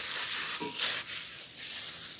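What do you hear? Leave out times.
Plastic-gloved hands working chicken legs through a thick yogurt marinade in a bowl: faint, irregular wet squishing with the crinkle of the plastic gloves and a couple of soft knocks.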